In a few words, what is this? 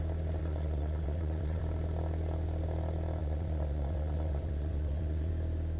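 aircraft engine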